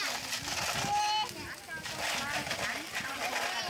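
A man talking close to the microphone.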